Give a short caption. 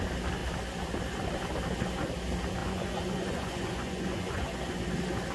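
Small motorboat's engine running at a steady pace while underway, with a constant rush of wind and water.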